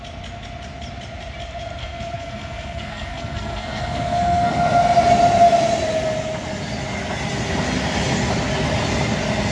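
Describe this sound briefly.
Freight train approaching and passing at speed.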